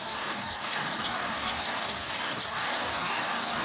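A basketball dribbled on a hardwood court, bouncing repeatedly against steady arena crowd noise.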